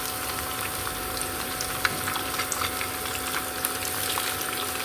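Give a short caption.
Vegetarian mock-meat patties sizzling as they fry in a pan of hot oil, with scattered light clicks of chopsticks against the pan over a steady faint hum.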